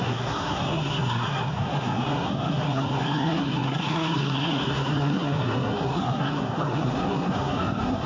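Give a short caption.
Steady street traffic noise with a small motorcycle engine running.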